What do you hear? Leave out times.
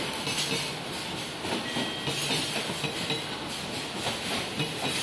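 Container freight train passing, its wagons' wheels clattering over the rail joints in a rapid, continuous clickety-clack over a steady rumble.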